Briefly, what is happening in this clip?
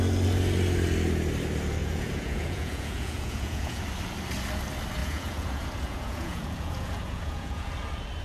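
Road traffic on a rain-wet street: cars passing steadily.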